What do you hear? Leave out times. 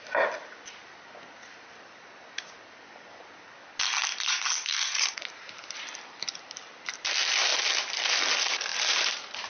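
Food preparation.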